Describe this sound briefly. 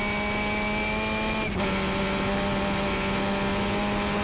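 Formula Russell/Mazda open-wheel race car engine, heard on board at full throttle. It pulls up through the gears.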